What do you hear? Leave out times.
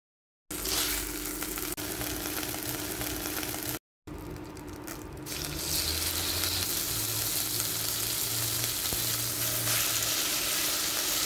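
Chicken breast strips sizzling as they fry in an enamelled cast-iron pot, with a wooden spoon stirring and scraping through them over a steady low hum.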